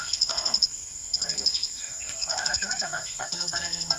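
An insect chirping in short trains of rapid high-pitched pulses, each train about half a second long and repeating about every second and a half, over a steady high drone. Other pitched calls sound faintly in between.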